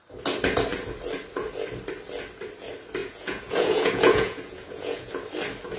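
Metal spoon scraping and clinking against a metal bowl as cooked chopped greens are scooped out, a run of short scrapes and knocks that is loudest about three and a half seconds in.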